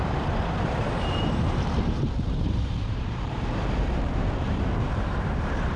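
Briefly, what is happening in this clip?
Road traffic heard from a moving bicycle: motor vehicles running close by, over a steady rush of wind on the camera's microphone.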